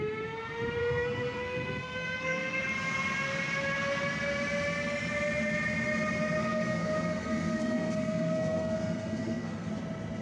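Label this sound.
electric train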